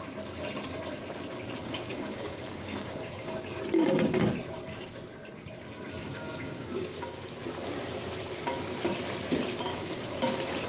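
Chicken curry sizzling in a pan, with a spatula stirring and scraping through the chicken and potatoes. A short clatter about three and a half seconds in is the loudest sound.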